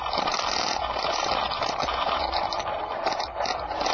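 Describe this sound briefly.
Continuous crunching and rattling noise of travel along a rough gravel lane, dense with quick irregular crackles and ticks.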